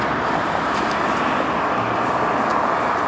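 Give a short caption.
Outdoor traffic noise.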